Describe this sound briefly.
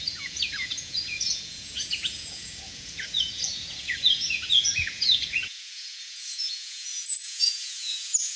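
Tui singing in several separate bursts of quick high notes, glides and sharp clicks, with pauses between them over a faint steady high hiss.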